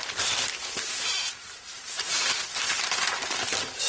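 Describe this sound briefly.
Newspaper pages rustling and crackling as a broadsheet is opened and leafed through.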